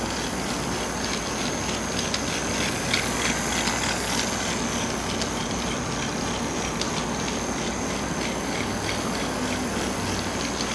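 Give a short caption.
Battery-powered toy bullet train running round a plastic oval track: its small motor whirs steadily, with many light clicks from the wheels on the track.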